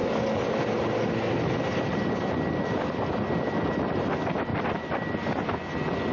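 Steady engine and road noise of a vehicle driving along a forest road, heard from on board, with a few short knocks and rattles about five seconds in.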